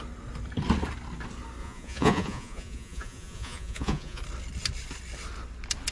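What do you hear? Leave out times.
Mountain bike ridden over a rough trail: a steady low rumble with scattered knocks and rattles from the bike.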